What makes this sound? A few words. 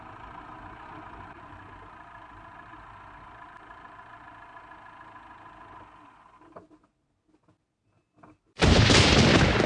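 thunder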